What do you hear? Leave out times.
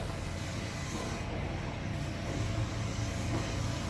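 Steady mechanical hum and hiss of a construction crane heard from high up on it, with a faint steady whine running through it.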